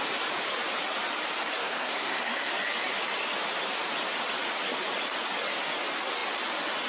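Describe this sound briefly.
Steady rushing noise with a few faint clicks and taps here and there.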